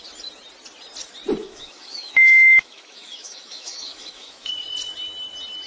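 Birds chirping and tweeting, with a low thump about one and a half seconds in and a loud, short, steady beep just before the middle. A steady high tone comes in about three quarters of the way through and holds.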